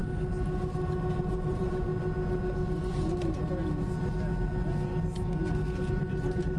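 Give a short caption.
Cabin of an Airbus A320 on the ground with its engines running: a steady low rumble with several steady whining tones above it.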